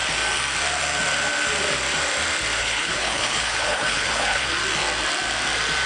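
Cordless electric dog clippers running steadily with a thin, steady whine as the blade shaves through a Chow Chow's matted double coat.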